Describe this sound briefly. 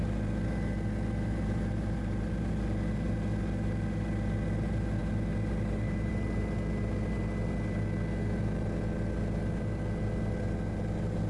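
Helicopter's engine and rotors running steadily in flight: an even drone with a few steady whining tones.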